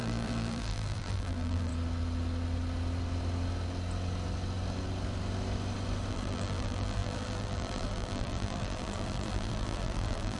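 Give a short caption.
Triumph TR3A's four-cylinder engine pulling hard at track speed.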